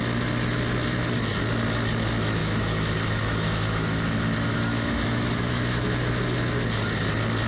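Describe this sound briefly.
Briggs & Stratton Animal single-cylinder four-stroke engine of a cage kart running hard on track, heard onboard at close range.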